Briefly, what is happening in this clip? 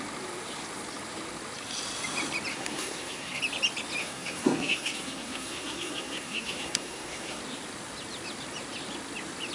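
Bantam chickens: a hen clucking and small chicks peeping, fairly quietly, with a few sharp clicks here and there.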